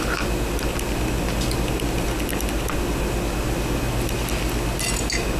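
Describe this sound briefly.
Scattered faint clicks and taps from hands on a plastic high-chair tray.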